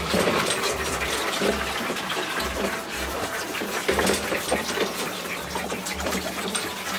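Milk being poured from a plastic bucket into a multi-teat calf feeder, splashing into the trough, with calves sucking and slobbering at the teats and small knocks against the feeder.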